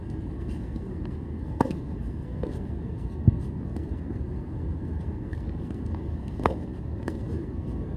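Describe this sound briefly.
Tennis ball struck by a racket in a rally of one-handed backhand strokes.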